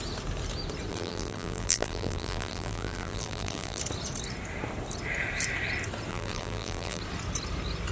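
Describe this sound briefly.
Scattered light clicks and taps of utensils against a steel plate and a glass mixing bowl as chopped green chillies and coriander leaves are added.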